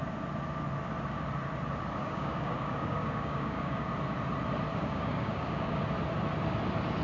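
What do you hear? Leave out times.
Diesel freight locomotives in a multi-unit lash-up, engines working hard and growing steadily louder as the train approaches.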